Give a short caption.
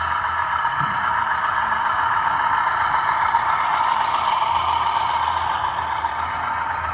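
HO scale model trains running on the layout track: a steady mechanical running noise of wheels on rail and drive motors.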